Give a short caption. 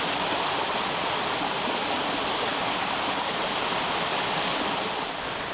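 Rushing water: a steady, even wash of running water.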